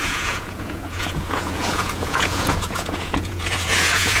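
Soft paper rustling and light taps from fingers handling the pages of an old paperback pocket guide, with a page turned near the end.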